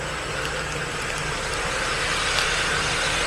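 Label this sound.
traffic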